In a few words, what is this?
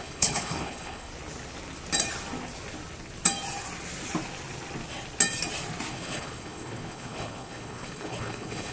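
stirring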